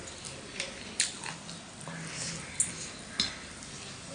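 Close-up chewing of a mouthful of rice and curry while fingers mix and squish more on the plate, with a few sharp clicks.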